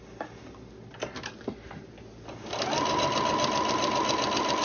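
After a few faint clicks, an electric sewing machine starts stitching about two and a half seconds in, sewing a straight seam through layered fabric and batting. It runs steadily, with an even whine and fast, regular ticking of the needle.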